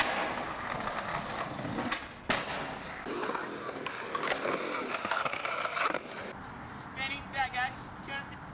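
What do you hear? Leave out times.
Skateboard wheels rolling on hard pavement, broken by several sharp clacks of the board being popped and landing on the ground during tricks.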